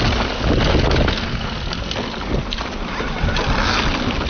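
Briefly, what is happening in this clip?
Mountain bike descending a dirt singletrack: wind buffeting the microphone over the rush of tyres on packed dirt, with rattles and knocks as the bike runs over bumps.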